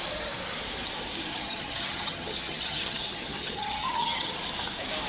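Steady hiss of background noise, with a few faint, brief pitched sounds.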